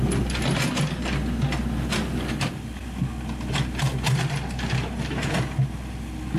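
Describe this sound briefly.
Komatsu PC78US mini excavator's diesel engine running steadily, with frequent sharp clanks and scrapes as its steel bucket digs into soil and stones.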